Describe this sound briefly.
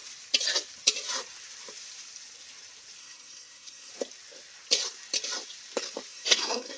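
Metal spatula stirring and scraping sliced onions frying in oil in a large kadai, a faint steady sizzle under runs of quick, irregular scrapes against the pan.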